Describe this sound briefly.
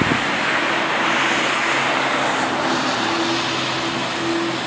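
Airbus A330-300 airliner's jet engines running at taxi power as it rolls past.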